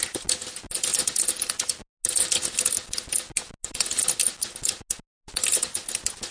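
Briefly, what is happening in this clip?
Paper pyramid boxes being opened and plastic-wrapped bánh ít lá gai cakes handled: short bursts of crisp crinkling and rustling, again and again with brief pauses.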